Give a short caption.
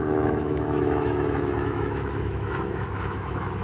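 Radial piston engines of a Vought Corsair and a Grumman Avenger flying past together: a loud propeller drone whose pitch falls slowly as they go by.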